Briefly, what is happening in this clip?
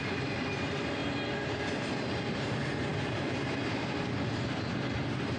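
Double-stack intermodal train's well cars rolling steadily past: a constant rumble and clatter of steel wheels on rail, with occasional brief high-pitched wheel squeals.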